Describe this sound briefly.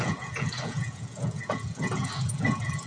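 Brookville gasoline switcher locomotive approaching at low speed, its engine running with a low rumble that grows louder as it nears. Irregular clanks and knocks from the running gear on the track sound over it.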